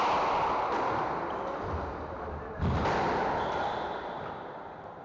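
Two loud hits of a squash ball, one at the start and one about three seconds later, racket striking the ball and the ball smacking off the court walls. Each hit rings on in the enclosed court's long echo, and the second has a deeper thud.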